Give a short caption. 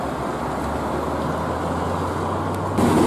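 Heavy diesel trucks driving slowly past one after another, each engine giving a steady drone under tyre and road noise.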